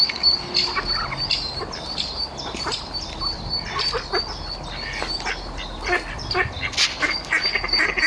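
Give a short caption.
Mallard ducklings peeping.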